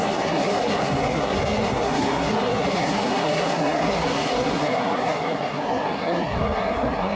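Freight train's container wagons rolling past on the rails, a steady rumble of wheels on track that slowly fades as the last wagons go by.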